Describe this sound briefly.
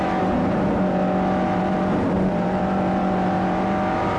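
Saab 900 race car's turbocharged four-cylinder engine at racing speed, heard from inside the cabin.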